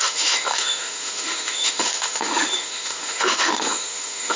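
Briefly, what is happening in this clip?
Cardboard box sealed with clear packing tape being handled and opened: irregular crackles, rustles and sharp snaps of tape and cardboard.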